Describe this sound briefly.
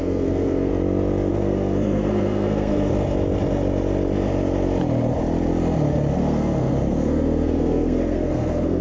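2022 Beta 390 RR-S dual-sport motorcycle's single-cylinder four-stroke engine under way, its pitch rising and falling over and over as the rider opens and closes the throttle and changes gear.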